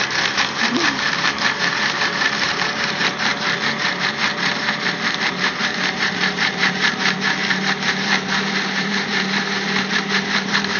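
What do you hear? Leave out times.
Countertop blender running at a steady speed, grinding cashews in a little water into a smooth cheese-sauce base.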